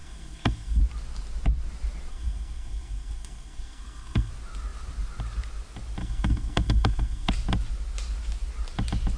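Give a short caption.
Handling noise from a camera held by a hunter in a tree stand as he turns around with his compound bow.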